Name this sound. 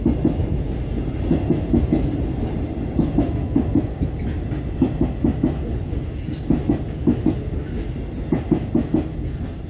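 freight train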